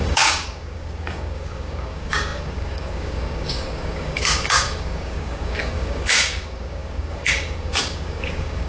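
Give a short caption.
Cooked lobster shell cracking and snapping as it is broken apart by hand to get at the meat: about half a dozen sharp cracks at irregular intervals over a low steady hum.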